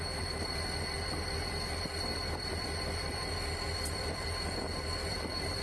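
Union Pacific diesel-electric locomotive running close by: a loud, steady low drone with a thin high whine above it.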